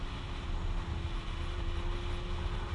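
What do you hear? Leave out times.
Suzuki GSX-R1000 inline-four engine pulling through corners, its pitch rising and falling with the throttle.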